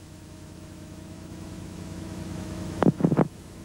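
Steady hum with two even tones under a slowly rising hiss, the background noise of an old film soundtrack. About three seconds in comes a short cluster of three sharp sounds.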